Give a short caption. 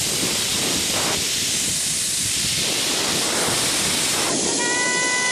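Loud, steady rush of wind over the microphone and hiss of a trolley running down a zipline cable.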